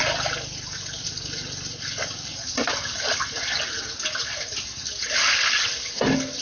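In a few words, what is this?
running water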